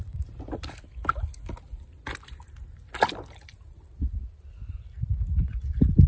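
Water sloshing and dripping as a hand gropes for fish inside a bamboo fish trap pressed into shallow water, with scattered small splashes and a sharper one about three seconds in. The sloshing grows busier near the end as the trap is moved.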